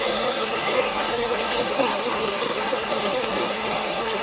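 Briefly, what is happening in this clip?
A bench gas burner running with a steady hiss.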